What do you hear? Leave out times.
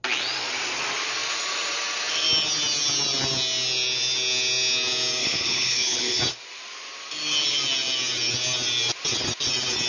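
Angle grinder grinding down the bevel of a steel knife blank.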